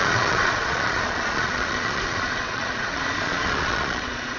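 Wind rushing over a helmet-mounted microphone on a Kawasaki Ninja 300 ridden at speed, with the bike's parallel-twin engine note faint beneath it. The rush eases a little about a second in and again near the end.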